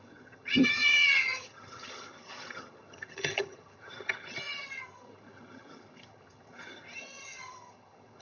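Domestic cat meowing three times, a few seconds apart, the first call the loudest.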